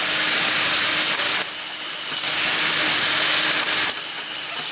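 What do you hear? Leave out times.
Automatic rotary filling and capping machine running.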